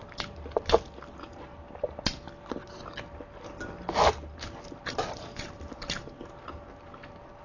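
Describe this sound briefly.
Close-miked chewing and wet mouth sounds of someone eating palabok noodles, with many sharp, irregular clicks and smacks scattered through.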